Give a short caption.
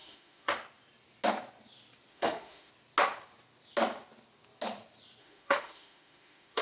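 A talwar striking a tape-wrapped wooden pell in a steady run of about 27 sharp knocks.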